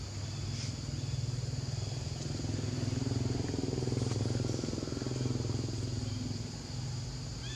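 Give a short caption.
Steady high-pitched insect drone.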